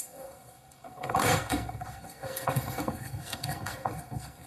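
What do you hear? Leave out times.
Hand screwdriver driving a screw into the plastic housing of a pressure-washer spray gun.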